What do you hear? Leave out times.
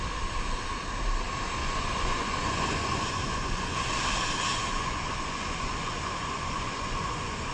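Steady rushing noise of wind and sea on the microphone, with a steady hum underneath.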